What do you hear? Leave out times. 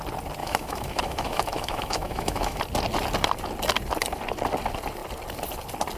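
Mountain bike rolling over a rough, rocky trail: a continuous rumble of tyres on stone with frequent clicks and rattles from rocks and the bike.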